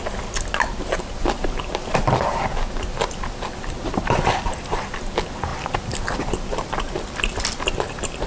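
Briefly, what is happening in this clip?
Close-miked chewing of boneless chicken feet in spicy broth: wet mouth sounds and small clicks throughout.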